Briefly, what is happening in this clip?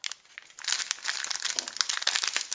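Plastic-wrapped fortune cookies rustling and crinkling as they are taken from a cardboard box and one wrapper is pulled open. The crinkling comes in two long stretches with scattered short bursts between them.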